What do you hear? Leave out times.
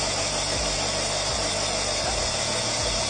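Helicopter cabin noise in flight: a steady, even hiss of engine and rotor with a low hum beneath.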